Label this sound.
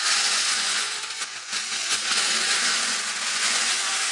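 mini chainsaw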